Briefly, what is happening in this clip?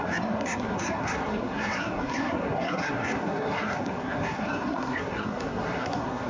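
A large flock of birds calling without pause, with many short, overlapping rising-and-falling calls.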